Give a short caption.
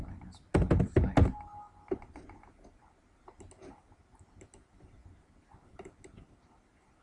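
Computer keyboard typing.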